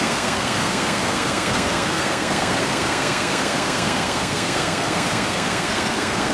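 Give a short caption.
Glacial river water rushing in whitewater through a narrow rock gap under a natural stone arch: a steady, even rush of water noise.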